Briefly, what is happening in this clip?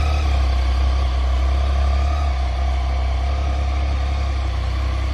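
Triumph Tiger 800 XCX's three-cylinder engine idling steadily, with a low, even hum throughout.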